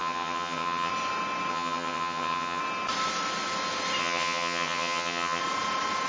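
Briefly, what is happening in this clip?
Steady machine running in a shop.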